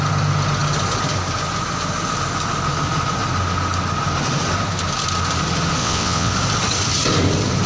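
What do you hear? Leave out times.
TATA 2518 tipper truck's diesel engine running steadily while the body is tipped up to unload, with a thin steady high whine throughout.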